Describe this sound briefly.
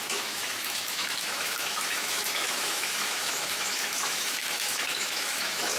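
Tapioca-battered tofu pieces deep-frying in a pan of hot oil, a steady sizzle full of small crackles.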